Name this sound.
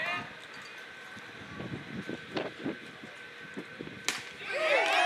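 crowd voices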